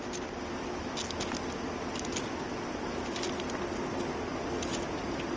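Small birds chirping in short, high, scattered calls, over a steady outdoor hiss with a faint low hum underneath.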